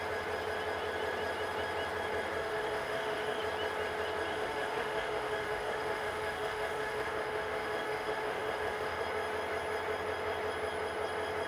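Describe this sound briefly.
Steady, unchanging diesel engine drone of a train, even in level and pitch.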